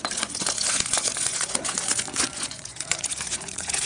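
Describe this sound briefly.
Clear plastic wrapping crinkling and crackling without a break as hands pull it open.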